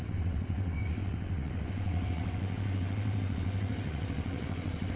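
An engine running steadily, a low, even drone with a strong hum.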